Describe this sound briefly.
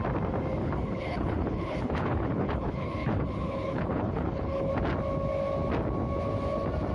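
An old Indian Railways suburban EMU train running, with the whine of its electric traction motors slowly rising in pitch as it gathers speed. Under it are a steady rumble and irregular clicks and knocks of the wheels on the track, with wind buffeting the microphone.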